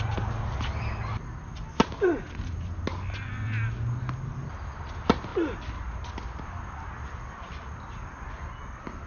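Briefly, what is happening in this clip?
Tennis ball hit by rackets and bouncing on a hard court: a few separate sharp pops early on.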